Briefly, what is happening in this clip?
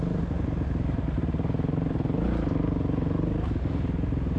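Kawasaki KX450 dirt bike's single-cylinder four-stroke engine, heard from on the bike as it is ridden, revving up and dropping back again and again as the throttle is worked.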